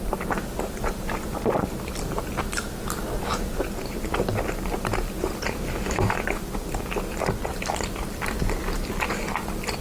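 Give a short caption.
Close-miked chewing of soft cheese and spinach ravioli in tomato sauce: steady, irregular wet mouth sounds and soft clicks.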